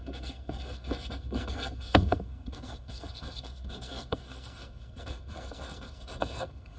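Felt-tip marker writing on paper: faint scratchy strokes as the word is written repeatedly around a spiral, with one sharper knock about two seconds in.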